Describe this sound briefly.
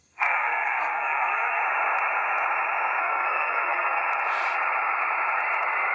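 Steady receiver hiss from the speaker of an Icom IC-7000 transceiver tuned to the 2 m satellite downlink near 145.965 MHz, with only static and no clear signal.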